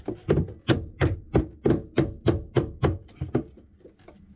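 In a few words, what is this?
hammer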